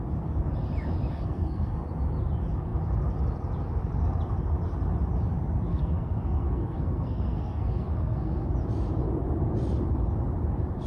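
Steady low outdoor rumble with faint, scattered bird chirps and a few short, high calls over it, several close together near the end.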